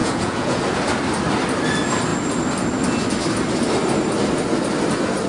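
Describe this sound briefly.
Train rolling past: a steady rumble of wheels on rail, with thin high wheel squeals coming and going.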